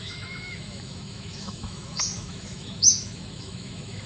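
A bird calling in short, high-pitched chirps, twice about a second apart in the second half, the later one the loudest, with a fainter drawn-out whistle near the start, over a steady low background hum.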